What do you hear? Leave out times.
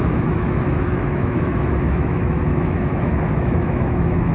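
Steady low rumble of city traffic with a constant hum running through it.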